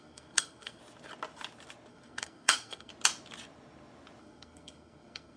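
Paper and card being handled on a craft table: several sharp clicks and taps, four louder ones in the first three and a half seconds and fainter ones between, then little sound.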